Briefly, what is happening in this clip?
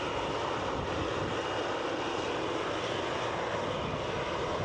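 Boeing 777-300ER's GE90 turbofan jet engines running loud and steady, a dense rush of engine noise with a faint high whine over it.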